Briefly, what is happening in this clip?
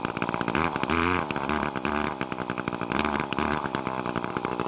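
Echo stick edger's small two-stroke engine, its carburettor's low-speed screw opened for a richer mixture.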